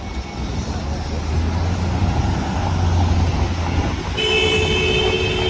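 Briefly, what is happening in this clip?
Downtown street traffic.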